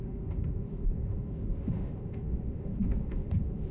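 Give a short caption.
Jet airliner taxiing.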